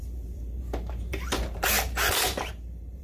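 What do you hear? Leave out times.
Small metal screws and a cordless screwdriver being handled.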